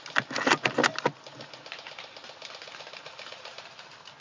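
A short run of loud, sharp clattering knocks about half a second in. After it comes faint, fast, even ticking of automatic airsoft gun fire.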